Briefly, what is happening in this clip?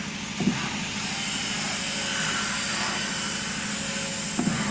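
Glove turning machine for terry gloves at work.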